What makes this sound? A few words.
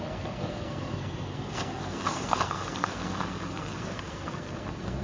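forklift engine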